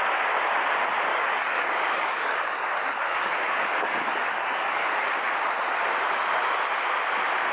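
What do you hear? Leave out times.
Steady hiss of sea surf washing against a rocky shore, mixed with wind on the microphone.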